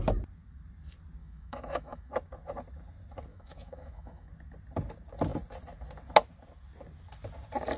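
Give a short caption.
Plastic center-console trim and its wiring connectors being handled and fitted: scattered light clicks and small rattles.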